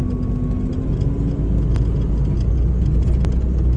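Car driving along a road, heard from inside the cabin: a loud, steady low rumble of engine and road noise.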